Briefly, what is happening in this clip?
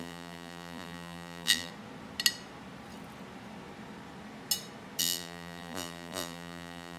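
A metal spoon clinking and scraping against a ceramic plate as banana pieces are pushed off it into a pot: about half a dozen sharp, ringing clinks.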